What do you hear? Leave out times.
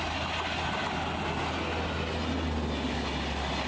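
WAP-4 electric locomotive and its passenger train passing at speed.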